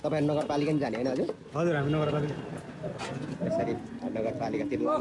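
People talking in several short stretches, probably an unrecorded conversation between men at close range.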